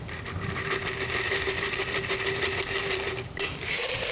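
A shaken chocolate martini being strained from a cocktail shaker into a glass: a steady, finely pattering trickle of liquid. About three and a half seconds in it ends with a sharp click and then a short rattle.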